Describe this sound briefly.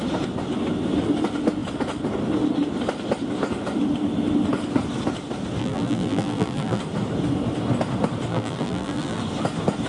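Steam-hauled heritage passenger train running at speed, heard from an open carriage window: a steady rumble and rattle of the coaches with the wheels clattering over the rail joints.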